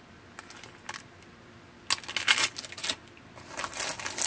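Clear plastic-bagged sticker and ephemera packs being handled on a tabletop. There are a couple of light taps in the first second, then short bursts of crinkling and rustling about two seconds in and again near the end.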